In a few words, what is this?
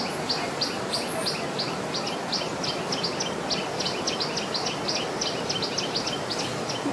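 chirping animal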